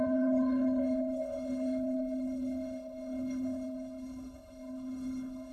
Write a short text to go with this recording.
The Bonlez bell manually ringed in the tower. It's a very poor system and dirty place. This is not ringed frequently, unfortunately. This is the smallest bell, an old one. In first, as I begin a religious act, I ring an angelus.